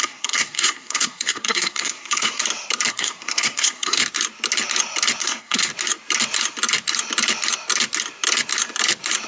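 Subaru Crosstrek seat belt buckle being latched and released again and again in quick succession, about four sharp clicks a second. It is the rapid buckle-unbuckle cycle that disables the seat belt chime.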